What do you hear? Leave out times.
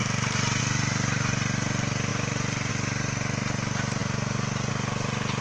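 Walk-behind tractor engine running steadily as it pulls a potato digger through the rows.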